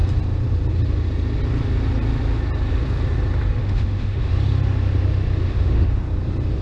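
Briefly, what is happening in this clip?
Motorcycle engine running steadily while riding a dirt track.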